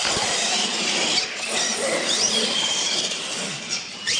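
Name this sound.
RC truck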